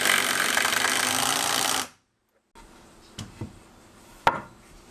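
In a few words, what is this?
cordless driver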